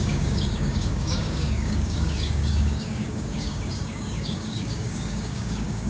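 Small birds chirping repeatedly, short high calls one after another, over a low steady rumble that drops away about halfway through.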